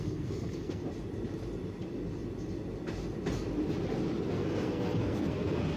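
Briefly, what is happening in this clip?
Passenger train running along the track, heard from an open coach doorway: a steady roar of wheels on rails with clattering knocks.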